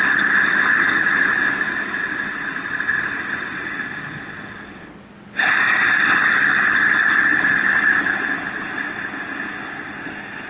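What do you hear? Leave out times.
Ujjayi breathing: long breaths with the lips sealed and the back of the throat slightly constricted, giving a steady breathy rush.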